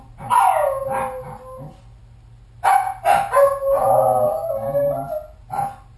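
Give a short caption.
A dog left home alone howling and barking over and over.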